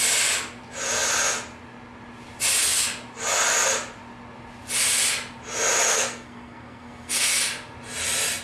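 A person breathing hard through the mouth in time with four resistance band chest press reps: four pairs of loud, hissing breaths, each pair a breath in and a breath out, about every two and a half seconds.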